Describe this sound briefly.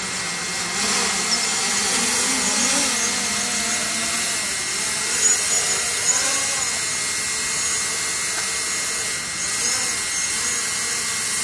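Buzzing that wavers up and down in pitch over a steady hum.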